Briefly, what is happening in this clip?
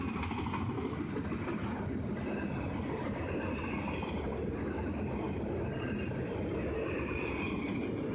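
Intermodal freight cars rolling past close by: a loud, steady rumble of steel wheels on rail, with a wavering high squeal from the wheels coming and going.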